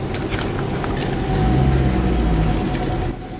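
Vehicle engine and road noise from a car driving along a street, a steady rumble with a faint whine and a few light clicks, easing off a moment before the end.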